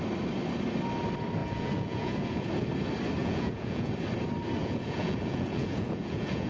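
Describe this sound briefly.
Garib Rath Express with LHB coaches running at speed through a station without stopping: a steady loud rumble of wheels on rail, with irregular clicks as the wheels cross track joints, heard close beside the coach.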